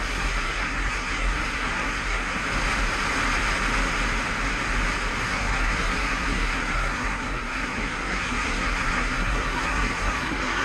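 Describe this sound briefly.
Honda CBF500 motorcycle on the move, its engine running under a steady rush of wind on the microphone.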